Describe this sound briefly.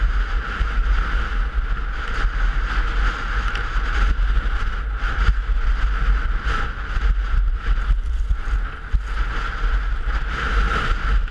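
Wind rushing over a head-mounted camera's microphone while skiing downhill at speed, with a heavy, steady low rumble. Under it, skis hiss and scrape over firm, tracked-up snow, with many short crackles.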